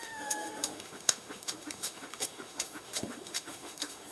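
Young German Shepherd puppy whining: a thin, slightly falling whine of under a second near the start and again near the end, among soft clicks and scuffles of puppies mouthing at a hand.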